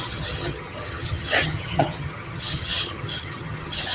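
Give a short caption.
Felt-tip sketch pen writing in cursive on a paper card: a run of short, uneven strokes of pen on paper with brief pauses between letters.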